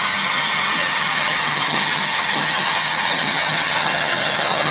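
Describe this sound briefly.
Steam locomotive hissing steadily as it blows off steam.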